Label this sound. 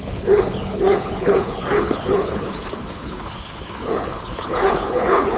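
puppy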